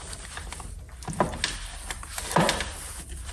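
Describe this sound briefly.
Scattered small clicks and taps of wires, crimp terminals and plastic parts being handled as an air pressure switch is wired into a portable compressor.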